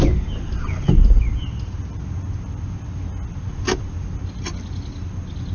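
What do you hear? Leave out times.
Knocks from handling the outboard motor and the boat.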